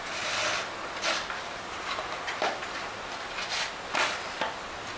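Hands handling cotton thread and cloth at a wooden aari embroidery frame while tying the cloth to the rail: soft rustles of thread being drawn and knotted, with a few sharp light clicks, the loudest about two and a half seconds in and another about four seconds in.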